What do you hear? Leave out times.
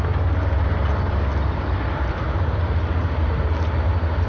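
Antonov An-12's four turboprop engines running as it taxis at a distance, a steady low drone and rumble.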